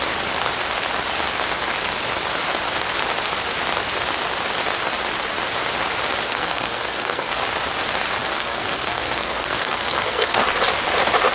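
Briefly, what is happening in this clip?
Steady rain falling.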